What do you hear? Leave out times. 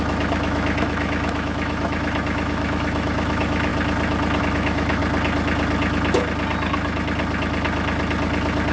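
A 1986 Ford farm tractor's engine idling steadily.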